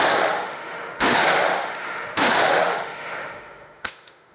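Three rifle shots from an AR-15-style rifle, about 1.2 seconds apart, each echoing away over a second or so. Two light clicks follow near the end.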